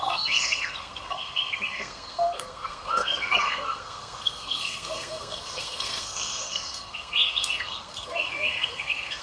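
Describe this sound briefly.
A chorus of forest birds chirping and calling, many short calls overlapping throughout, over a faint steady background band.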